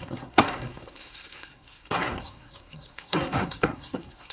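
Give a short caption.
Cleaver chopping lemongrass on a thick wooden chopping board.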